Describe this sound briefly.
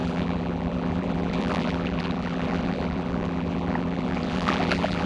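Boat's bilge pump running with a steady hum over a rushing wash of water, pumping out water that came in while the drain plug was left out.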